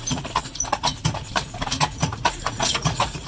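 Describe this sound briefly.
Hooves of two harnessed carriage horses walking on pavement.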